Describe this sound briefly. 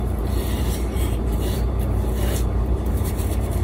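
Soft, irregular swishing strokes of a paintbrush spreading clear gloss polycrylic sealer across a grouted glass mosaic, over a low steady hum.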